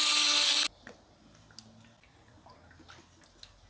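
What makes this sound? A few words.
spice grinder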